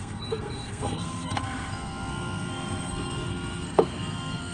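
A motor whining steadily with several even tones, rising briefly as it starts about a second in, over a low rumble, with a single sharp knock about four seconds in.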